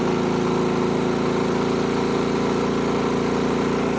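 DuroMax XP9000iH inverter generator's 459cc engine running steadily on gasoline under a heavy load of about 7,200 watts from an electric heater.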